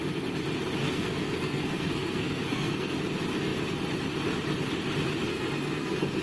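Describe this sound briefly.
B-17 Flying Fortress's Wright R-1820 Cyclone radial engines idling steadily, propellers turning slowly.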